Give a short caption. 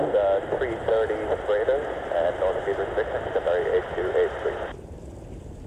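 Air traffic control radio transmissions.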